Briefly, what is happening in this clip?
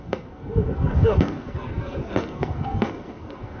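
Aerial fireworks bursting.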